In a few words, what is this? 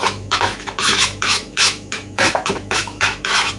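hand mixing powder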